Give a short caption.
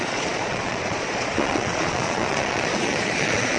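Sea surf washing steadily against a rocky shore.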